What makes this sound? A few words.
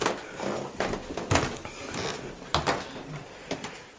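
cough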